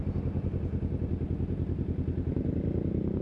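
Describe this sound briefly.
Motorcycle engine running at low, steady revs while the bike rolls along, its exhaust pulsing evenly and rapidly.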